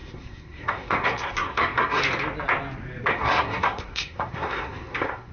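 Clattering and scraping of metal and wood at a charcoal parrilla grill, in short knocks from about a second in, with people talking underneath.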